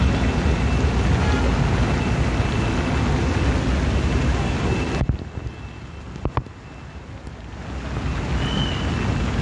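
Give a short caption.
Heavy rain and floodwater rushing across a street, a loud even hiss, with a car driving through the water.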